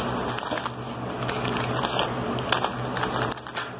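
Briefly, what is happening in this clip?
Newspaper crinkling and tearing as a teething kitten bites and claws at it, an irregular run of sharp paper crackles and rips.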